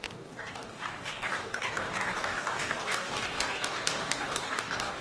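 Audience applauding: a few claps at first, swelling into dense clapping about a second in, then thinning out near the end.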